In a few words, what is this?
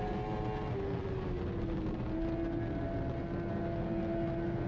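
race car engine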